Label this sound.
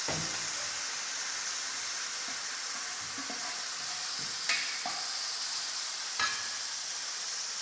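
frying food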